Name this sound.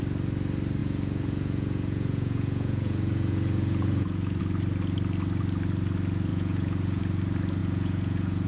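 water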